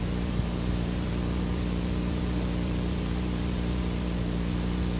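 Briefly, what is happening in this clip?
Steady static hiss from a blank video signal, the sound that goes with TV snow, with a steady low hum beneath it.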